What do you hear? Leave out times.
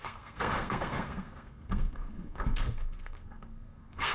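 Upper Deck Clear Cut hockey card boxes being handled and opened by hand: a run of short cardboard knocks, clicks and rustles of packaging.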